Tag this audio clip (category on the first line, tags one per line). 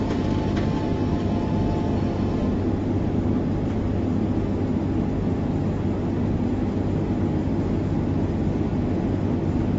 Sound effects > Other mechanisms, engines, machines
atmophere
field
recording